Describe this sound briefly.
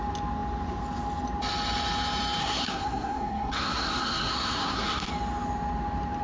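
Ryobi battery-powered cordless heat gun blowing on the heat-shrink of crimped wire connectors, run in four short bursts of hiss and whine that each end with a click, over a steady whine.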